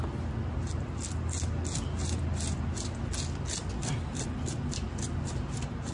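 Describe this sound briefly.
Kitchen knife scraping the scales off an opaleye.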